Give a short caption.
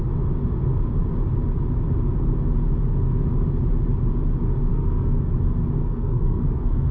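Steady road, tyre and engine noise of a BMW 220d xDrive Gran Coupe, with its four-cylinder diesel, driving at an even pace on the autobahn. It is a constant deep rumble with a faint steady tone on top, and nothing changes.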